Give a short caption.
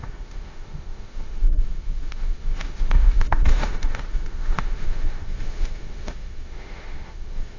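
Heavy low rumble of wind buffeting a handheld microphone outdoors, with scattered clicks and knocks from handling.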